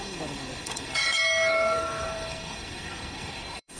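A bell struck once, ringing out and fading over about a second and a half, over a steady background hiss.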